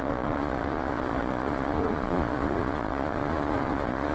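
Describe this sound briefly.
Steady background hiss with a constant low hum running under it, unchanging throughout.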